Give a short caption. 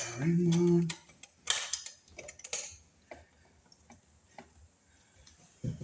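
Irregular clicks, taps and scrapes of stiff electrical cable and wires being handled and pushed into a metal breaker panel box.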